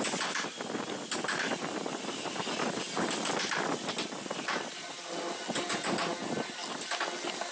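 Irregular wooden knocks, clicks and scrapes as a pine board is slid along and repositioned in the cross-slide vise of a benchtop hollow-chisel mortiser.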